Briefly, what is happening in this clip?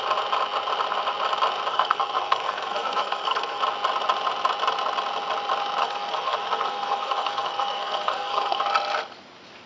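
The lid of a small countertop denture and retainer cleaner snaps shut, and two short button clicks follow.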